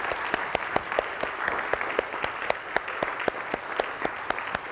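Audience applauding, many people clapping at once in a steady patter.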